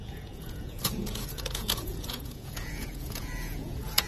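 Wet squelching of hands rubbing thick masala paste into a whole raw chicken, with irregular sharp wet clicks about once or twice a second over a steady low hum.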